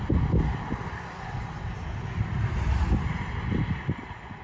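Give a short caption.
Wind buffeting the microphone in gusts.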